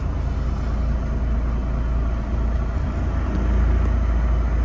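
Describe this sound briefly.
A steady low hum of running machinery.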